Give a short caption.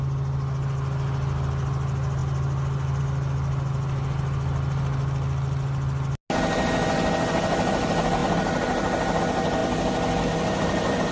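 Helicopter in flight heard from inside the cabin: a loud, steady low drone of rotor and turbine engine.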